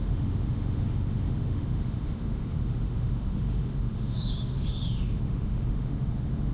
Utena, Lithuania, at electric substation
the place I always liked to capture. and finally it's here. good circumstances: very windy day blocks unwanted city's sounds. this is two part recording. the first part: I stand amongst the trees with conventional mics. the second part: contact mics and geophone is placed on metallic fence surrounding the electric substation. low frequencies throbbing everything...
Utenos rajono savivaldybė, Utenos apskritis, Lietuva